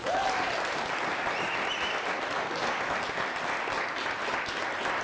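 Audience clapping and applauding, loud and steady, with a short whoop from someone near the start.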